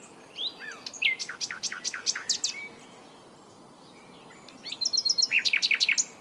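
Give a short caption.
Small songbirds singing.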